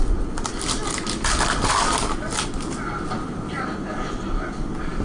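Foil trading-card pack wrapper crinkling and tearing as it is opened, strongest about one and a half seconds in, with the cards inside slid and shuffled against each other in the hands.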